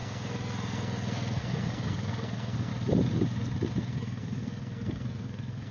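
Honda quad bike's single-cylinder four-stroke engine running steadily at low speed while towing a weed licker, growing slightly fainter as it pulls away. A few brief knocks about three seconds in.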